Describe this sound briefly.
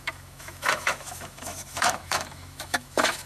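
Wooden Langstroth deep frames knocking against one another and against the wooden brood box as they are slid into place, a string of irregular clacks.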